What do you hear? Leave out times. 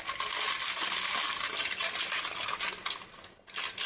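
A plastic-foil spice sachet crinkling as ground garam masala is shaken out of it, in two long rattling stretches with quiet gaps between.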